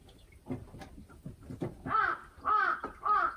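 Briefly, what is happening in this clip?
Hen clucking: a run of short, soft clucks.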